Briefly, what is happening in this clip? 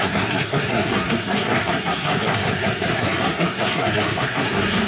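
Heavy railway track-laying machinery running steadily: a dense, unchanging engine noise with a fast, uneven flutter.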